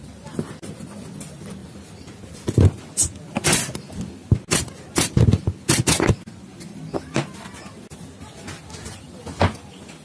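Small plywood pieces knocked together and set down on a plywood table top: a cluster of sharp wooden clacks between about two and a half and six seconds in, then a few single taps.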